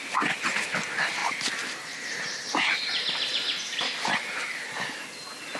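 A pug's short grunts and snuffles, a handful of them, the loudest about half a second in and another strong one near three seconds in.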